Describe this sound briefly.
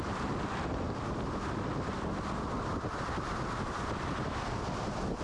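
Riding a motorcycle at speed: steady wind noise on the microphone over the bike's engine and road noise.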